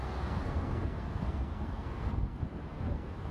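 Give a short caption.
Steady road-traffic noise mixed with wind rushing over the microphone of a moving bicycle.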